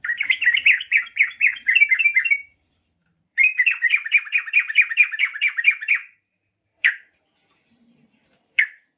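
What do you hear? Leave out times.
Yellow-vented bulbul (trucukan) calling loudly.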